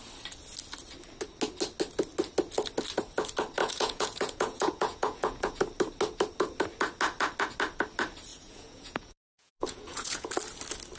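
Wooden spatula beating a clay slab down over a plate: a quick, even run of taps, about five a second, lasting several seconds and then stopping. After a short break come a few scattered knocks of handling.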